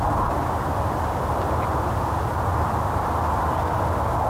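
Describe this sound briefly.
Steady outdoor background noise: an even hiss-like rumble with a low hum beneath it, with no distinct calls, footsteps or other events.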